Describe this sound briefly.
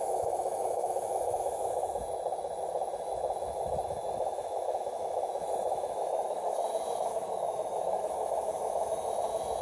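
Radio-controlled truck running over rough dirt.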